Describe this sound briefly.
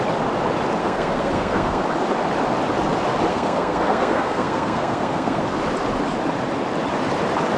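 Mountain stream rushing steadily over a rocky riffle.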